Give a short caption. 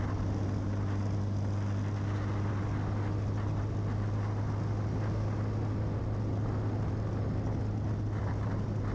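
Motorcycle engine running steadily at constant cruising speed, a continuous low drone.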